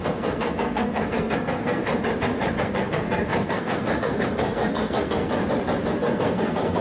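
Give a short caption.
Steam locomotive working a train, its exhaust chuffing in a steady rhythm over a hiss of steam, growing steadily louder as it approaches.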